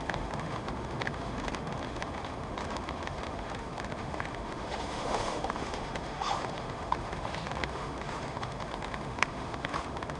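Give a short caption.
Steady rain falling on a fishing umbrella overhead: a dense patter of fine drop ticks over a continuous low hiss.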